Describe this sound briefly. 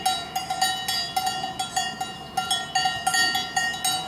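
Several cowbells worn by cows clank irregularly and keep ringing as the animals move their heads.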